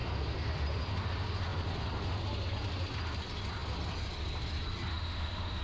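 Mine-train roller coaster running on its steel track through a tunnel: a loud, steady low rumble of the wheels and cars.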